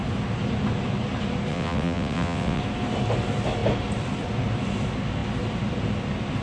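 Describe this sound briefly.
Toronto subway train running along surface track, heard from inside the front car: a steady rumble of steel wheels on rail with faint clickety-clack from the rail joints.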